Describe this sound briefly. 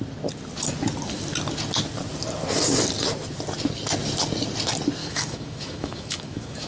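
A person eating with their hand, chewing and crunching close to the microphone, with many sharp mouth clicks and crunches at irregular intervals.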